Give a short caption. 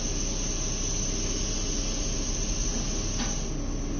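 Excavator engine running steadily, heard from inside the closed cab.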